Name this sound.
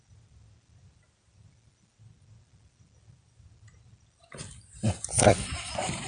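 fishing rod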